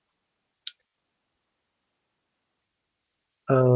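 Dead silence broken by one short, sharp click about a second in and a fainter tick near three seconds, then a man's voice starts just before the end.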